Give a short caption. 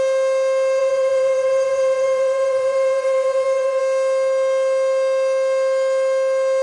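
E.D. Bullard 3H27 "Weltex" outdoor warning siren sounding its Full Alert signal: a loud, steady tone held at one pitch, with no rise or fall.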